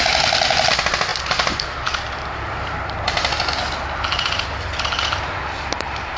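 Airsoft guns firing: a rapid burst of about ten shots in a second near the start, then scattered short bursts and two single shots near the end.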